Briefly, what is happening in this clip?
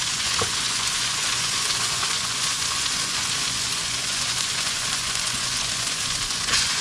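Ground-beef Salisbury steak patties sizzling in butter in a hot skillet as they sear.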